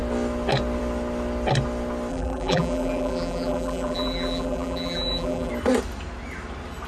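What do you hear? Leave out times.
Breville espresso machine running its cleaning cycle with a steady hum.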